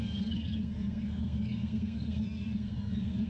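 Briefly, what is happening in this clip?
A steady low engine drone, with scattered calls of seagulls above it.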